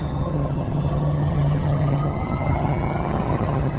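Wind and road noise from riding an electric scooter at speed: a steady loud rush. A low hum runs through the first half, and a faint whine rises slowly in pitch through the middle.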